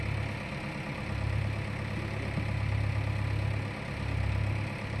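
JCB 3DX backhoe loader's diesel engine running as the backhoe arm lifts a palm tree off a truck, its note swelling and easing for a second or so at a time.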